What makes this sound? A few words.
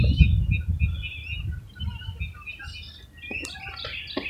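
birds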